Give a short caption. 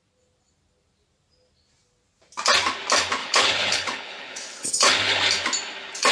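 Benchtop milling machine running with a steady whine as a tool is fed down into a steel lathe chuck jaw held in the vise.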